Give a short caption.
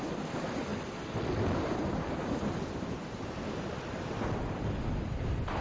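Heavy rainstorm: a downpour hissing steadily, with low rolling rumbles of thunder swelling and fading beneath it.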